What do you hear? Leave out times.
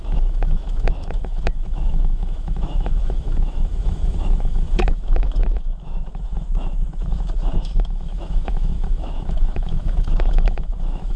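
Mountain bike ridden fast down a dry dirt trail: wind on the microphone and tyres on loose dirt, with the bike rattling and clacking over bumps.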